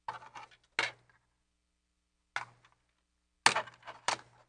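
About six short clicks and clinks, spaced irregularly, the loudest about three and a half seconds in: small hardware being handled against a PC case as a Corsair Commander Mini fan controller is fitted with double-sided tape and pressed into place.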